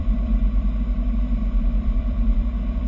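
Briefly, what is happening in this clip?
Robin DR400 light aircraft's piston engine and propeller droning steadily, heard inside the cockpit on final approach.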